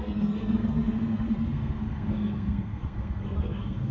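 Outdoor background noise: a steady low rumble with a held low hum, and indistinct voices.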